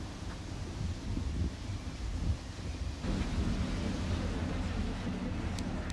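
Wind rumbling on the camera microphone, a steady low noise. About three seconds in it steps up louder, with a faint low hum beneath it.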